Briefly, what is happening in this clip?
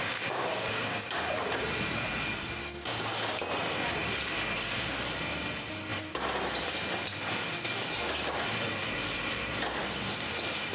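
Seafood stir-frying in a wok of very hot oil: a steady sizzle and hiss, with the oil alight and flames flaring over the pan. A metal spatula scrapes and knocks against the wok now and then.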